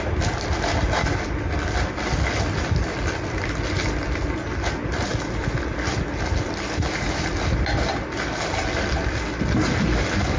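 Clear plastic wrapping crinkling and rustling as it is pulled off copper tumblers by hand, with a couple of sharper clicks or knocks near the end.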